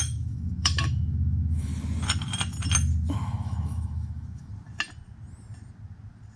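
Short steel pipe halves clinking a few times as they are set against the edge of a cast-iron drill press table, over a low motor hum that dies away partway through.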